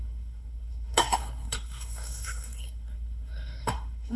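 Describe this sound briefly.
Small stainless-steel and glass prep bowls clinking and tapping while eggs are separated: a few faint clicks.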